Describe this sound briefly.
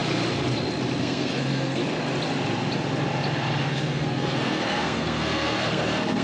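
Small motorcycle engine of a Philippine tricycle (motorcycle with sidecar) running on the road below, a steady engine drone.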